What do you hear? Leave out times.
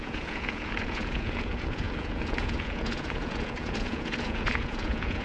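Electric bike with wide tyres rolling over a gravel and dirt track.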